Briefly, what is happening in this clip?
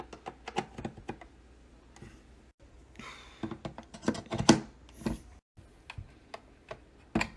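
Irregular clusters of hard plastic clicks and taps as small devices, among them an AirPods case, are set into the slots of a multi-device wireless charging dock.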